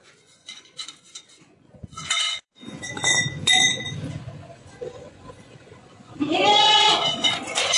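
Cut square steel tubes knocking and clinking as they are set down and shifted on a concrete floor, a few strikes ringing briefly. About six seconds in comes a loud, wavering, pitched call lasting under a second, the loudest sound.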